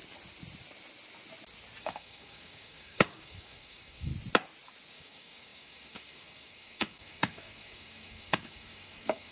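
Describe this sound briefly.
A heavy cleaver chopping through beef rib bones on a wooden stump block.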